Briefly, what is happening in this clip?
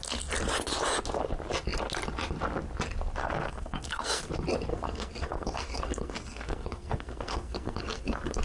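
Close-miked mouth sounds of eating Chapagetti noodles: noodles slurped in, wet chewing and lip smacks, with crunchy bites of green onion kimchi.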